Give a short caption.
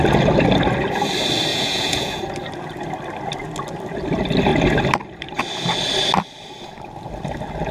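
Scuba diver breathing through a regulator underwater.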